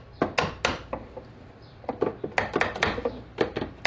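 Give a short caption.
A hammer striking the upper control arms' ball-joint pins to drive them down into the steering knuckle of an Audi B5 S4's front suspension. A few single taps come first.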